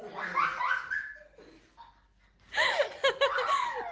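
People laughing in two bouts: a run of laughter in the first second and a half, then louder laughter near the end after a short lull.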